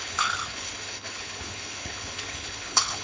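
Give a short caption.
A metal spoon clicking and tapping against a glass baking dish, in scattered light strikes and small clusters, as jelly cubes are spooned onto a custard dessert. A steady low hum runs underneath.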